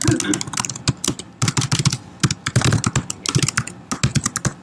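Typing on a computer keyboard: a quick, irregular run of key clicks as a line of code is entered.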